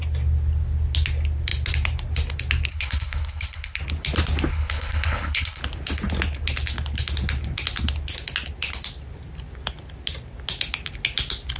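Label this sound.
fidget toy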